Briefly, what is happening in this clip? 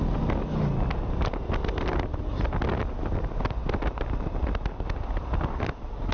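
Yamaha FZ-07's parallel-twin engine pulling under acceleration.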